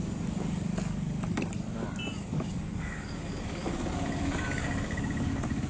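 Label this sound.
engine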